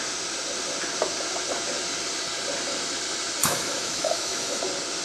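Pneumatic cylinder on an automated filling machine pushing a plastic pot onto the load-cell scale under the filling hopper, with one sharp click about three and a half seconds in, over a steady hiss.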